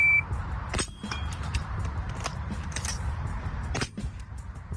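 A shot timer's start beep, then a Calibre Innovations M22 .22LR AR-15-style semi-automatic rifle firing several rimfire shots at an uneven pace, with wind noise on the microphone.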